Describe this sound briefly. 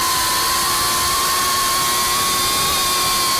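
FPV quadcopter's brushless motors and propellers whining at a steady pitch over a rush of wind noise, heard from the drone's onboard camera.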